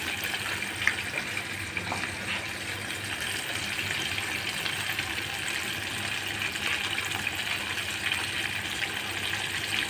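Coated chicken pieces deep-frying in hot oil in a stainless steel pot: a steady sizzle full of fine crackles, with one sharper pop about a second in. The chicken is frying until golden brown.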